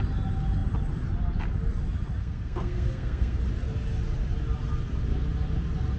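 Steady low rumble of distant road traffic, with a few faint clicks over it.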